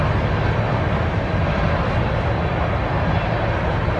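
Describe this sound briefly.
Freight train running past unseen, a steady low rumble and hum with an even wash of rolling noise above it.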